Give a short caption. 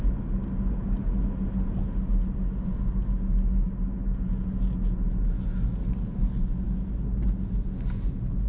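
Cabin noise of a 2017 BMW 116d on the move: a steady low drone from its 1.5-litre three-cylinder diesel mixed with road and tyre noise, heard from inside the car.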